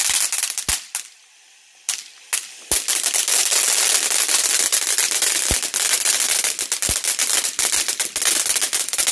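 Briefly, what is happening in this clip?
A Taco Tuesday ground fountain firework hissing steadily.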